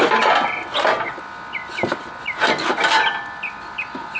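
Scraping and knocking of heavy metal parts as the replacement Briggs & Stratton engine is shifted into position on the riding mower's frame. There are four rough scrapes, the first starting right away and the last near the three-second mark.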